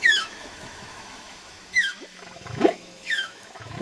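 Whale calls: a series of high, falling squeals alternating with low, rising moans, about one call a second.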